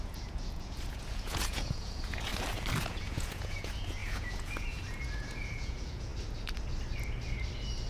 Mariborski otok, river Drava, tiny sand bay under old trees - high waters, almost still